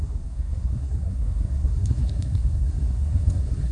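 A steady low rumble, with a few faint light clicks about two seconds in and once more near the end as the corkscrew of a Victorinox Swiss Army knife is folded shut.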